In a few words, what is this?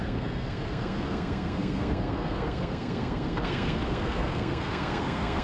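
jet engine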